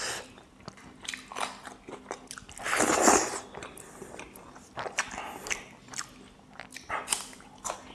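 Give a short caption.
Close-up chewing of mouthfuls of pork and rice eaten by hand, with many small wet mouth clicks and a few louder bites.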